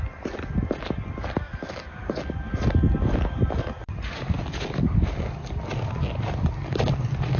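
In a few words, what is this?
footsteps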